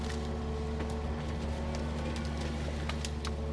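Yanmar mini excavator's diesel engine running steadily under load, with a higher hydraulic whine that comes and goes as the boom and thumb work. Scattered sharp knocks and cracks come as the bucket and thumb grip and lift a tree trunk.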